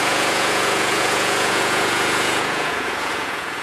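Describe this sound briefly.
Portable bandsaw sawmill's small gas engine running steadily as the band blade cuts along a Douglas fir log.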